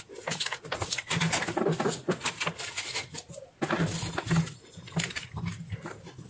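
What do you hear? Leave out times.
Irregular scraping, rustling and clicking as tools and the bare switch-mode power-supply circuit board are handled on a wooden workbench, with the board being fitted back into its metal case.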